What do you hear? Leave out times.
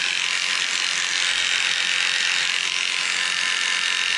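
Electric dog-grooming clippers running steadily as the blade cuts through a dog's coat.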